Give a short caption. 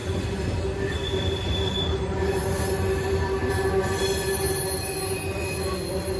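Norfolk Southern freight cars rolling past close by: a steady low rumble of wheels on rail, with wheels squealing in several high tones that swell and fade.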